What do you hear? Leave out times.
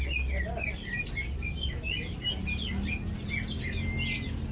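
Fischer's lovebird chattering: a fast, continuous run of short high chirps.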